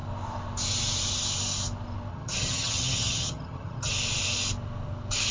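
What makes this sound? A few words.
spray gun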